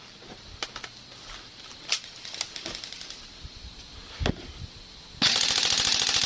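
Airsoft rifle firing one fast full-auto burst of about a second and a half, which is the loudest sound and stops abruptly. Before it come a few scattered single sharp snaps.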